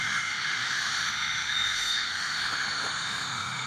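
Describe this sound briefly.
Small business jet's twin rear-mounted turbofan engines running at taxi power as it rolls past.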